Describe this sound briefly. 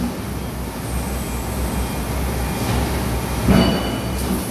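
Steady low rumble and hiss of background machinery noise.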